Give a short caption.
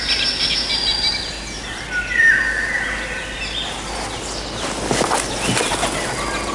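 Several songbirds singing and calling.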